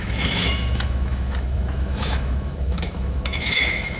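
Three short scrapes of a metal blade rubbed against the cut face of a brick skewback, the last the loudest, over a faint low hum.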